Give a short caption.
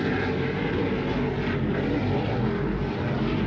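Engines of several offshore racing powerboats running at speed, heard as a steady, loud drone.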